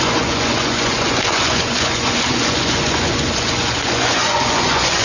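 Plastic courier pouch crinkling and rustling as it is torn open and a small cardboard box is pulled out of it, with a few sharp crackles along the way, over a steady low hum.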